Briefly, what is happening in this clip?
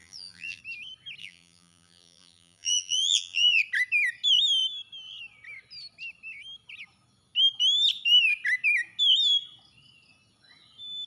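Oriental magpie-robin singing.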